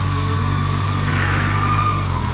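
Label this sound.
motorcycle engine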